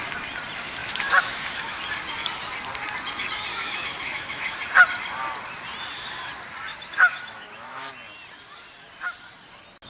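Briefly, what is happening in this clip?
Geese honking several times in single separate calls over a steady background of small birds chirping.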